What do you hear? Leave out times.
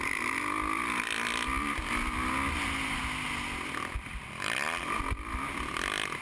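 Motocross bike engine heard from on board, revving up hard and dropping back over and over as the rider accelerates, shifts and backs off for corners.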